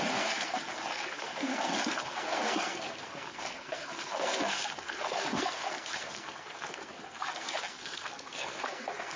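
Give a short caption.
A person wading in a shallow, muddy stream, scooping and throwing water over himself.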